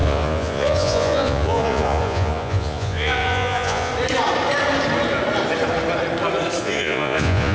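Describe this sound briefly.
A basketball bouncing on a hardwood court at irregular intervals, with players' calls echoing in a large, near-empty arena. There are a few short high squeaks.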